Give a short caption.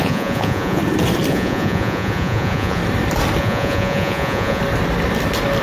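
Ichibata Electric Railway electric train (car 2113) pulling into the station and drawing up alongside the platform: a low rolling rumble that grows slowly louder.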